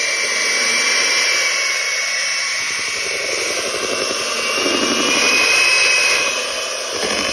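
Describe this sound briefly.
Electric hand mixer running, its twin beaters whirring through thick cake batter in a bowl: a steady motor whine that wavers a little in pitch and loudness as the beaters move around the bowl.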